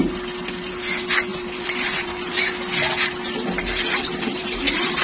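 A Y-shaped vegetable peeler scraping the skin off a taro root, in short, irregular rasping strokes.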